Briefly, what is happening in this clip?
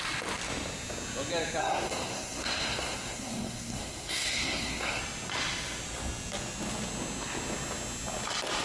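Hockey sticks striking a puck on a rink floor: a handful of sharp clacks scattered through.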